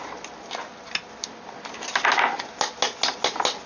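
Hard plastic bike-light battery-pack housing being handled and worked apart: faint scrapes and clicks, then a quick run of sharp plastic clicks and taps in the second half.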